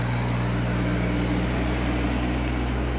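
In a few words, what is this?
excavator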